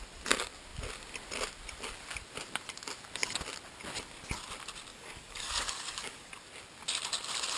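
Close-up crunching and chewing of a mouthful of dry Raisin Bran flakes, a run of small crisp crunches that grows denser and louder over the last few seconds.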